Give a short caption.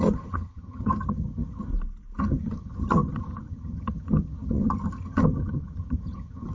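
Water sounds and irregular knocks from a small boat on the water, over a steady low rumble of wind on the microphone.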